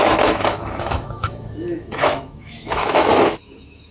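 Small metal engine parts and bolts being handled, clinking and rattling in several short bursts that stop about three and a half seconds in.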